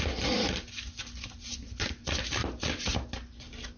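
An oracle card deck being shuffled and handled by hand. There is a dense rustle of cards in the first second, then scattered light flicks and clicks as cards are cut and drawn.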